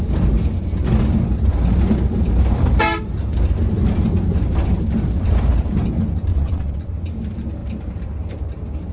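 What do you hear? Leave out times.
Road traffic: vehicle engines and road rumble, with horns tooting.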